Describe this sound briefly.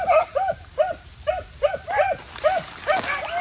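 Rabbit-hunting hounds baying on a rabbit's trail.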